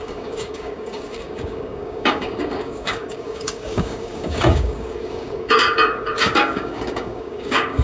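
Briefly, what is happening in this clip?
Long-nose pliers clicking and knocking against metal and plastic as a crushed bit of metal on a tumble dryer's front frame is worked back into shape.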